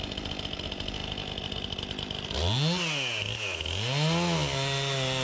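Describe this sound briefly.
Two-stroke chainsaw idling.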